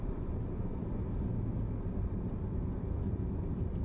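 Cabin noise of an Audi A6 with a 2.8-litre V6 cruising on the road: a steady low rumble of engine and tyres, heard from inside the car.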